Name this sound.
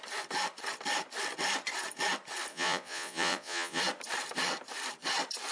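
hand saw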